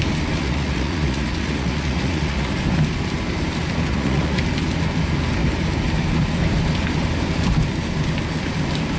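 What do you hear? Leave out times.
Inside the cabin of a Mazda MX-5 Miata 1.8 driving on soaked roads in heavy rain: a steady low drone of the four-cylinder engine and tyres with the hiss of rain and spray on the wet road. A few brief knocks stand out.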